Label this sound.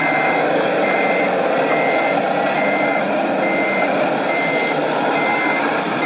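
reversing beeper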